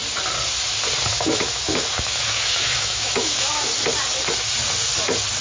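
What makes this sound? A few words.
frying pan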